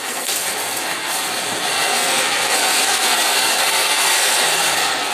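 Ground fountain firework (flower pot) hissing steadily as it sprays sparks, growing louder to a peak about three and a half seconds in, then dying down near the end.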